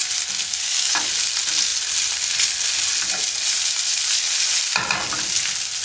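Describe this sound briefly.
Diced food sizzling steadily in a frying pan.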